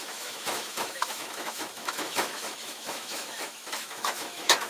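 A metal ladle scraping and knocking against a wok as egg fried rice is stir-fried and tossed over a gas burner, with a steady frying hiss underneath. It makes frequent short clicks, and two louder knocks come near the end.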